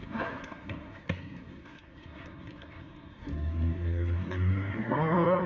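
Cattle in a pen: knocks and shuffling, then about three and a half seconds in one long low moo that rises in pitch and falls away again near the end.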